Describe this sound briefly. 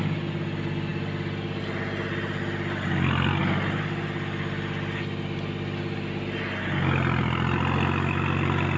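John Deere 5105's three-cylinder diesel engine running steadily at working revs while it drives a rotavator.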